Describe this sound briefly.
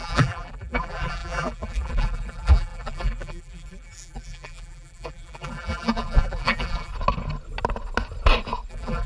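Paddling a plastic sit-on-top kayak: irregular knocks and scrapes of the paddle and gear against the hull, with water splashing and wind rumbling on the camera microphone.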